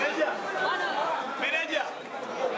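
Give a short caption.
Crowd chatter in a large hall: many voices talking at once and overlapping.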